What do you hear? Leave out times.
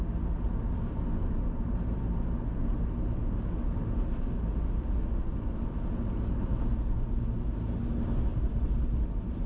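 A car being driven at a steady speed: a continuous low rumble of road and engine noise with a faint steady hum.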